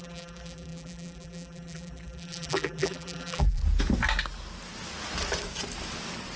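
Handling noises at a soldering bench: a few short clicks of small tools and parts, then a heavy low thump a little before the middle, over a steady low hum.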